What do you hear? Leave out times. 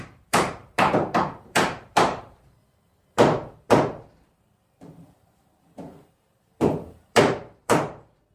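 Hammer nailing into wood framing.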